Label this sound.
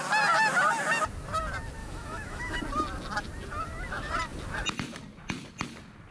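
goose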